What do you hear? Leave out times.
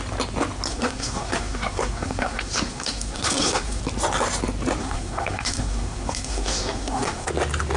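Close-miked biting and chewing of a crispy breaded, fried skewer, with many sharp crunches coming in irregular clusters.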